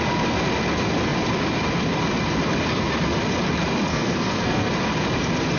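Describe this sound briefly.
Potato conveyors and grading line running loaded with potatoes: a steady mechanical noise of potatoes travelling along the belts and chains, with a faint steady whine above it.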